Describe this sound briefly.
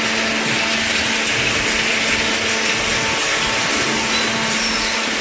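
Machinery running steadily: an even whir with a constant low hum underneath.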